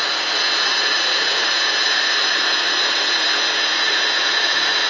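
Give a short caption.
Ikeda RM-1875 radial arm drill press running steadily, a continuous mechanical whir with several steady high tones that does not change.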